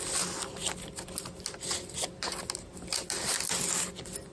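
Paper and card rustling with soft, short handling clicks as the pages and tags of a handmade paper journal are lifted and turned; a few louder crinkles come about three seconds in.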